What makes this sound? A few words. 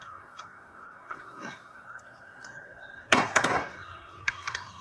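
hand tools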